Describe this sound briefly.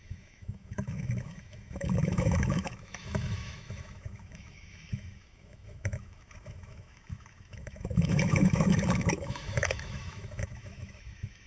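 Scuba diver breathing through a regulator, heard underwater.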